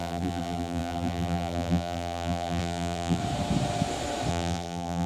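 Nankai Koya Line electric train running at the station: an uneven low rumble with a steady whine held over it.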